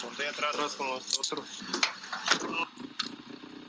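Voices, with sharp clicks and jangles, over the first part. Then from about three seconds in, a Honda dirt bike engine idles steadily.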